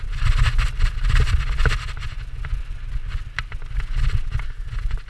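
Wind buffeting the microphone as a mountain bike descends fast over dirt singletrack, with tyre noise and the bike rattling over bumps in a stream of short clicks; a sharp knock about two seconds in.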